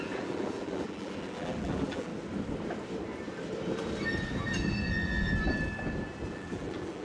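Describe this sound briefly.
Freight cars, centerbeam lumber flatcars among them, rolling slowly past on jointed track, with a steady rumble and the clack of wheels over rail joints.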